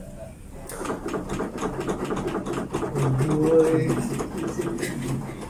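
A CPR training manikin clicking in a quick, steady rhythm under chest compressions, starting about half a second in. The manikin's clicker sounds when a compression goes deep enough.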